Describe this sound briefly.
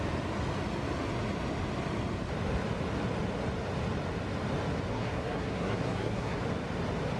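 Steady rush of a wide waterfall cascading in tiers over rock ledges into a pool.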